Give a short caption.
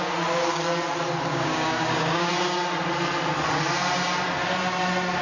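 Go-kart engines running on an indoor karting track, their pitch rising and falling repeatedly as the karts speed up and ease off around the corners.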